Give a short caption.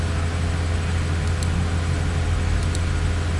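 Steady low hum with hiss: background noise of the recording, with a few faint high ticks scattered through it.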